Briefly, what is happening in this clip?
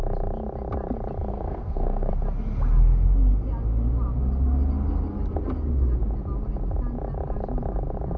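Car interior noise while driving on a city street.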